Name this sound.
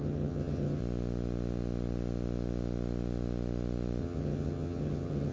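electrical hum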